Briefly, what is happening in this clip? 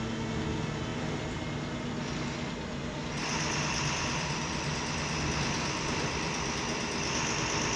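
MAN D0826LOH six-cylinder diesel engine of a MAN Lion's Classic city bus running, heard from inside the passenger cabin as a steady, loud drone.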